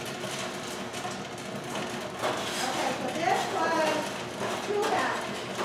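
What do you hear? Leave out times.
Irregular clatter and clinks of a metal scoop working popped popcorn out of a stainless-steel popcorn machine's cabinet and into a plastic bag, going on throughout.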